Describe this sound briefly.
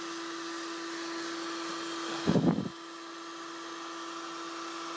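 Black & Decker KX1600 1400 W heat gun running steadily, its fan blowing with a steady hum and hiss.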